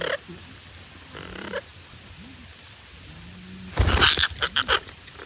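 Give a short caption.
Parakeets calling with short harsh squawks.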